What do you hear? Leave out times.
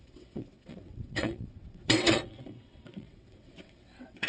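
Irregular metallic clanks and knocks from the Marshall steam roller's footplate and workings as it is handled.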